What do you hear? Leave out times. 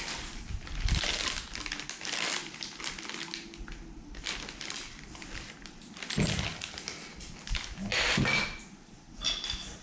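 Plastic bags of parts rustling and crinkling as they are handled and unpacked from a cardboard box, with scattered knocks as items are set down.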